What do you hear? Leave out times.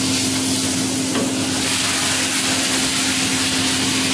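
Hot sauté pan of turnip tops and tomato sizzling and hissing as a ladle of pasta-cooker water goes in.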